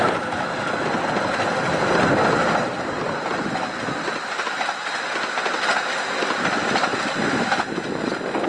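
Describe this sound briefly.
Miniature-gauge steam locomotive, Whillan Beck, drawing its coaches past.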